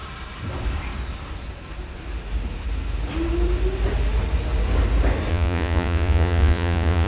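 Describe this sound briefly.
New York City subway train running on the rails, its wheels clicking over rail joints with some squeal.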